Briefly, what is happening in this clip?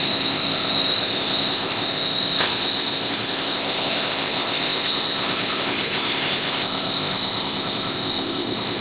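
Twin-screw food extruder line running in a steady, even machine noise with a continuous high-pitched whine over it.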